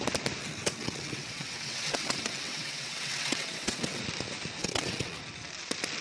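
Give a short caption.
Fireworks display: aerial shells bursting with sharp bangs at irregular intervals over a continuous crackling hiss.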